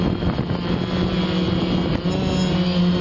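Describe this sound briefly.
DJI Phantom quadcopter's motors and propellers whining loudly in flight, heard from a camera on the drone's own frame. The steady whine rises and falls in pitch now and then as the drone manoeuvres.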